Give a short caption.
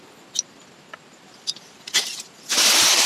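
Leafy branches and foliage rustling and scraping as they are pushed aside and brush past, in irregular swishes of varying length with scattered sharp snaps and clicks.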